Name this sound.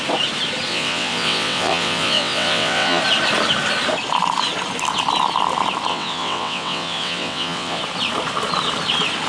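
chicken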